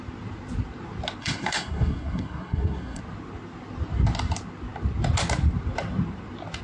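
Scattered sharp plastic clicks and handling noise from a small green plastic retro typewriter-style wireless device being turned over and fingered in the hands. There are a couple of clusters of clicks, near the second second and around four and a half to five and a half seconds in.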